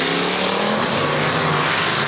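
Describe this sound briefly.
Pure Stock dirt-track race cars running laps, their engines droning steadily.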